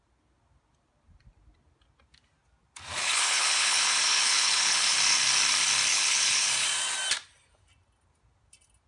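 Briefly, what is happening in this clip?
Power drill boring into the greenhouse vent's metal frame.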